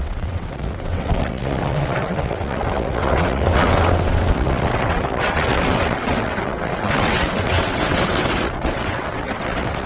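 Strong typhoon wind buffeting the microphone in gusts: a dense low rumble with hiss over the rough sea of a storm surge. A brighter hiss swells for about two seconds past the middle.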